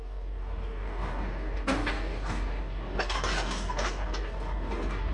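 A train running with a steady low rumble, with metallic clanks and rattles from the cars: a sharp clank about one and a half seconds in and a cluster of rattling clanks in the middle.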